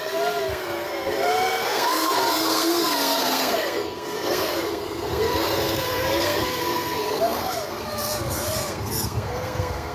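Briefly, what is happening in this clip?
A 1/10-scale RC truck's motor whines as it churns through mud, its pitch rising and falling with the throttle.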